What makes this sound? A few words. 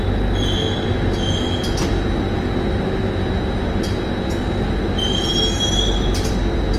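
metro train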